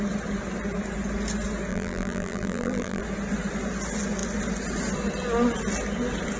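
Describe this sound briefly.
A colony of honeybees buzzing around an open hive full of comb: a steady, even hum.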